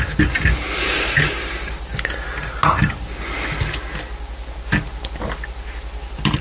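Handling noises from the opened plastic multimeter being turned over on a desk: soft rustling and sliding, with a few sharp clicks and knocks, the loudest about two and a half seconds in.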